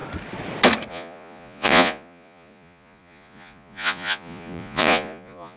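Shotgun blasts fired from a boat at seabirds: about six or seven sharp shots over five seconds, some in quick pairs, with a short lull in the middle.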